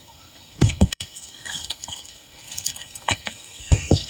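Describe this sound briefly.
Short knocks and taps of a hand packing chopped fish and herbs into a green bamboo tube.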